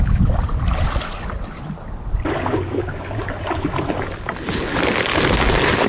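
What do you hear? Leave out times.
Water sloshing and lapping against a kayak on a loch, with wind.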